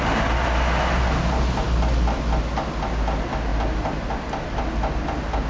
after a rain. water drips from rainwater pipe
6 November 2012, ~14:00